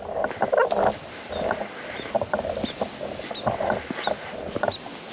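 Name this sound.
footsteps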